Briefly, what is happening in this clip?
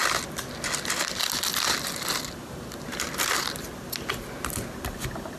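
Intermittent crinkling and rustling of clear plastic as hands handle a wrapper of fishbowl beads over sticky slime.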